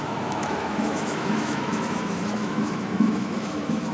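Marker pen writing on a whiteboard: faint scratching strokes of handwriting.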